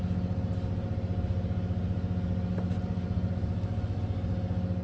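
A fishing boat's engine running steadily at idle, a deep even drone that stops abruptly near the end.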